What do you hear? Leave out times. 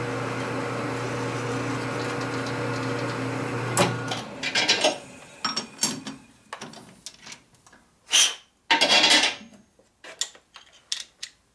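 A metal lathe motor running with a steady hum while a socket wall is trimmed.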